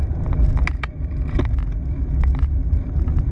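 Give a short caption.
Steady low rumble of wind and road noise on a handlebar-mounted camera while cycling, mixed with the hum of freeway traffic below the bridge.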